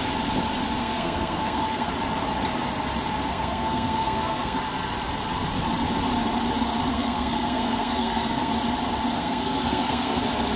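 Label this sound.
backhoe loader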